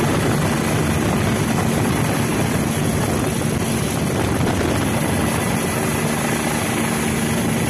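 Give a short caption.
Steady rotor noise from the rotorcraft filming overhead: an even hum with a few steady whining tones, running without a break.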